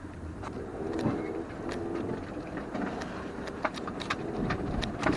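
Toyota RAV4 heard from inside the cabin while driving over a rough sandy dirt track: a steady low rumble of engine and tyres, with frequent sharp knocks and rattles from about half a second in as the car jolts over bumps.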